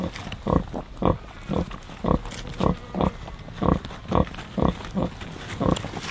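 Large Black × Wessex Saddleback sow grunting softly and rhythmically, about two short grunts a second, as her newborn piglets suckle: the steady nursing grunts a sow makes while feeding her litter.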